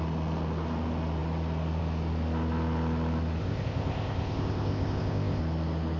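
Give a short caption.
Cessna 172's piston engine and propeller droning steadily at climb power just after takeoff, heard from inside the cabin.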